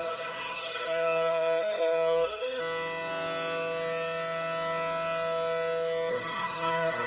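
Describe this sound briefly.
Allertor 125 rotating outdoor warning siren sounding a steady alert tone on test, holding one pitch throughout. Its loudness swells and fades slowly as the horn sweeps around.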